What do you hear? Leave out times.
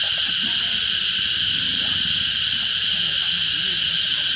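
Steady, high-pitched buzzing chorus of insects, unbroken and even in level throughout.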